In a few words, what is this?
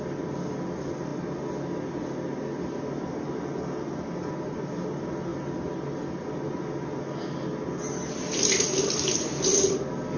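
tap water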